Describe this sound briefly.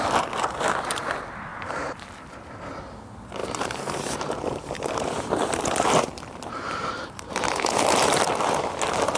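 Plastic compost sacks crinkling and rustling in irregular bursts as they are lifted, upended and emptied, with compost spilling out onto the soil.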